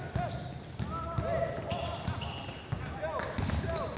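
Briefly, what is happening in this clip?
Background chatter of several people, with scattered single thuds of basketballs bouncing on a hard floor.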